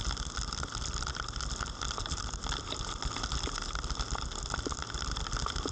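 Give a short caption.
Heavy rain hitting the 360 camera's housing: a dense, steady patter of drops over a low rumble.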